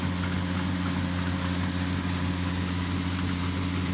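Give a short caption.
Ventrac 4500Z compact tractor's diesel engine running at a steady, constant speed while driving its front LX523 two-stage snow blower, which is throwing snow; a steady engine drone over an even hiss of the blower and the thrown snow.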